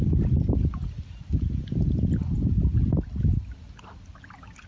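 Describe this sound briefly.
Paddling an inflatable kayak on a lake: paddle strokes, water splashing and dripping, and water moving around the hull.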